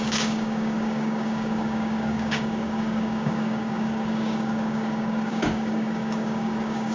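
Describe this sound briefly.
Brown kraft paper rustling and crinkling in several short bursts as it is handled and folded, over a steady machine hum.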